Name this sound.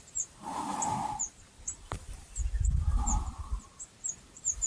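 bird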